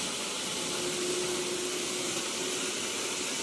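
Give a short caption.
Twin-engine Boeing 777 jet engines at takeoff thrust, a loud steady jet noise through the takeoff roll and climb-out, changing abruptly at several cuts.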